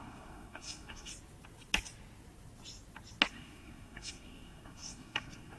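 Chalk faintly tapping and scratching on a blackboard while figures are written, with two sharper taps about two seconds and three and a half seconds in.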